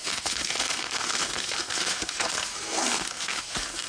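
Plastic bags and wrappers crinkling and crackling as a hand rummages through them in a cardboard box, a dense run of quick crackles.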